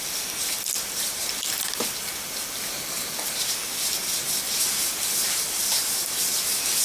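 Gloved hands rubbing foot cream into a bare foot during a massage: faint, steady rubbing of disposable gloves on creamed skin, with a few short clicks about a half to one and a half seconds in.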